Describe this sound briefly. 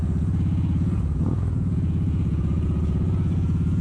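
Motorcycle engine running steadily at road speed, with a few brief knocks spread through it.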